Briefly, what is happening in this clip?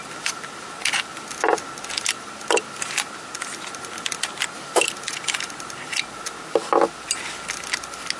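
Plastic pieces of a MoYu Weilong 3 speedcube clicking and clacking as the cube is taken apart by hand and its edge and corner pieces are pulled out and set down. The clicks come at irregular intervals.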